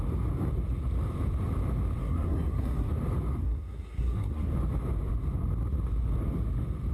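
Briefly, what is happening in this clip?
Wind rumbling on the microphone of a moving skier's camera, mixed with the hiss and scrape of skis running on snow.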